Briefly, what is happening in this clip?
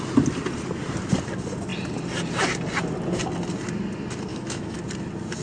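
Car cabin noise while driving: a steady low engine and road hum, with a few scattered light clicks and knocks.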